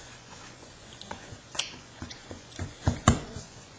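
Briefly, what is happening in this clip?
Scattered light taps and clicks.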